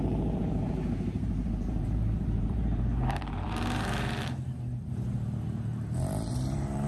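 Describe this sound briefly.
Car engines idling.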